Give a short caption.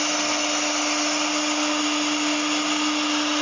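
CNC router spindle running steadily while its engraving bit cuts into MDF board: a constant steady tone over an even hiss.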